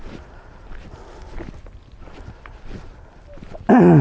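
Footsteps crunching on a stony dirt track, a soft step about every two-thirds of a second, with a short falling vocal sound from the walker right at the end.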